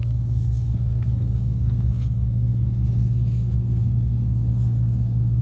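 A steady low motor hum with a faint regular pulse beneath it, holding level throughout, and a few faint ticks on top.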